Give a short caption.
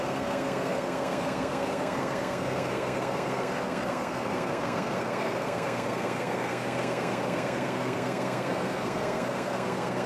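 De Havilland Tiger Moth biplane's engine running at a steady, unchanging drone.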